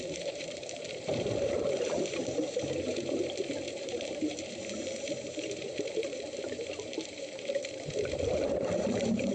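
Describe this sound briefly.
A diver's exhaled bubbles heard underwater, muffled through the camera housing.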